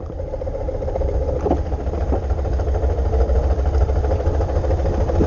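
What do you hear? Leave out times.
Kawasaki Vulcan 1500 Nomad's V-twin engine running as the motorcycle rolls slowly, heard close from the bike.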